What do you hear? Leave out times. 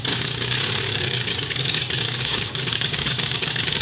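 Classic wooden motorboat's inboard engine running steadily at close range, a deep, even engine note over a wash of hiss.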